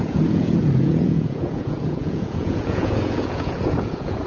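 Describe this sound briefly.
Wind buffeting the microphone over a motorcycle's engine running while riding through traffic, with other vehicles around.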